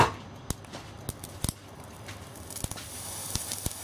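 A pencil's graphite core heating under a 240-volt mains current: a sharp click just after the start as the supply is switched on, scattered snaps and crackles, then a hiss that builds from about three seconds in as the pencil starts to smoke heavily.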